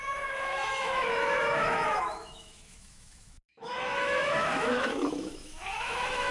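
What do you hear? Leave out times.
Elephant trumpeting in long, wavering calls.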